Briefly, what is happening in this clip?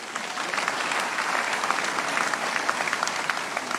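A large congregation applauding.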